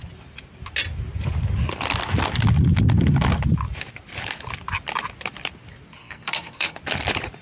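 Close-up eating of noodles from a bowl: slurping and chewing, with scattered spoon clicks and plastic rustling. A loud low rumble comes about two to three seconds in.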